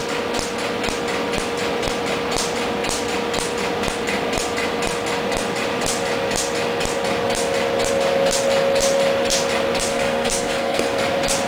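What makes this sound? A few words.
tattoo laser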